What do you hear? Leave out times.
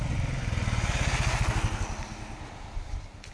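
Loud, steady low rumble of a car on the move, heard from inside the cabin.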